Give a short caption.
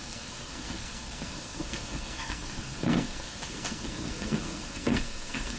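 Intel stock CPU cooler's plastic push-pins clicking and knocking against the motherboard as they are pressed and turned while being fitted. A few scattered sharp clicks.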